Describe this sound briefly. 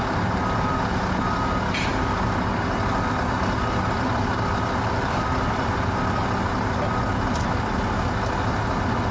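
Heavy diesel truck engines idling steadily.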